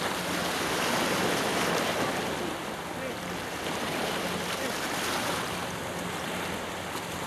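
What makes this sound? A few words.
sea waves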